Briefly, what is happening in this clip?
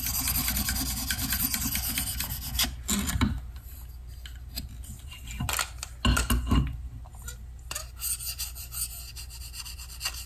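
A sharpening hone on a KME guided rod sharpener is stroked quickly back and forth along the blade of a Benchmade Mini Barrage folding knife, making a continuous rasping rub.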